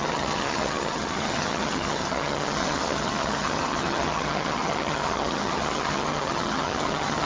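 Steady rush of a river's flowing water, unchanging throughout.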